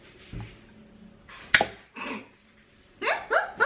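A sharp knock about two seconds in, then a woman laughing in short rising bursts, about four a second, near the end.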